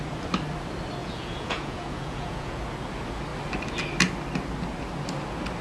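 Scattered small clicks and taps of hands handling a small LCD display board and its brass standoffs and screws on a stripboard, with a short cluster of clicks a little past the middle, over a steady low background hum.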